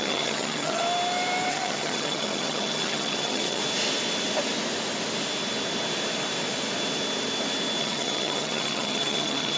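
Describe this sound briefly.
Steady roar of a biomass power plant's bubbling fluidized bed boiler furnace in operation.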